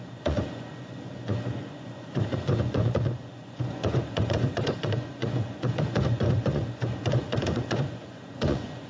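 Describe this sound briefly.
Computer keyboard typing and clicking in short bursts, picked up close to the microphone.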